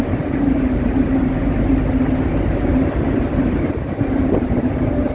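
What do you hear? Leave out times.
Steady drone of a ship's machinery, engines and ventilation humming low and continuously, heard from on deck.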